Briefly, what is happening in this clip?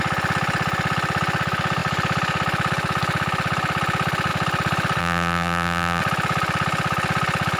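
Air-cooled Kirloskar diesel water pump engine running steadily, with a fast, even firing beat and a steady high whine on top.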